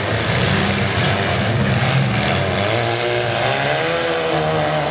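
Several four-cylinder demolition derby cars' engines running and revving, with engine pitch rising and falling over the second half.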